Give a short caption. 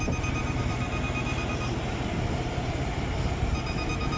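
Vehicle engine running steadily with road noise while driving behind a truck on a hill road.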